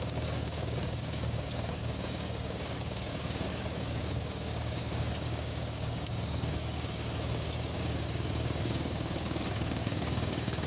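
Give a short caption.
Maize thresher running steadily under load while dried maize plants are fed into it: a constant mechanical drone with a low hum and a bright rushing noise from the threshing drum.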